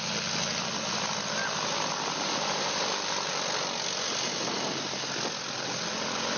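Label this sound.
biplane engine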